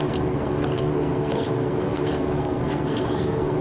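Global GS1 11 cm knife slicing a sweet pepper into thin slices on a wooden cutting board: short crisp cuts, about two a second, as the very thin, sharp blade goes through the pepper.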